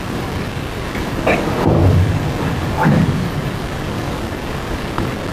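Footsteps on a steel walkway: four dull thumps, the loudest about two seconds in, over a steady hiss.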